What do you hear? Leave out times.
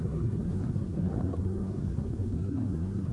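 A steady, low engine-like drone that holds one even pitch, with a few faint ticks.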